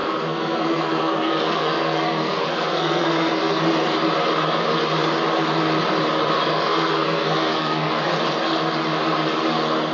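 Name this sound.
race car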